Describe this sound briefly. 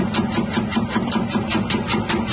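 Electric tuber chip-slicing machine running.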